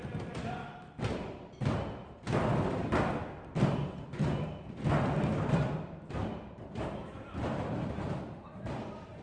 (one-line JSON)
{"title": "São Miguel-Azores-Portugal, Rabo de Peixe, percussion workshop-Michael Wimberly", "date": "2010-10-30 18:40:00", "latitude": "37.82", "longitude": "-25.58", "altitude": "6", "timezone": "Atlantic/Azores"}